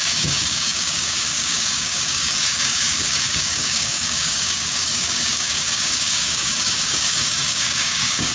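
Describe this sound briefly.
Minced beef and chopped onion sizzling steadily in olive oil in a frying pan while being stirred with a wooden spatula, with a few light taps of the spatula against the pan.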